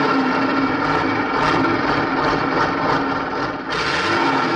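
Large, bare V12 diesel engine running loudly and steadily, freshly started and pouring out black exhaust smoke.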